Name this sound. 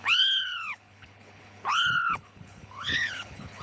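kitten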